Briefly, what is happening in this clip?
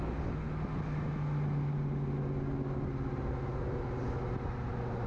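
The 5.7-litre Hemi V8 of a 2020 Ram 1500, heard from the tailgate through a muffler-and-resonator-delete exhaust, accelerating hard.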